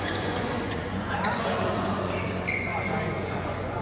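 Badminton rally in a large hall: sharp racket hits on the shuttlecock and a few sudden clicks, with a high squeal of court shoes on the floor about two and a half seconds in, over the chatter of people in the hall.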